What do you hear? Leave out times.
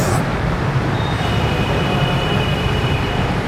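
A steady low rumble.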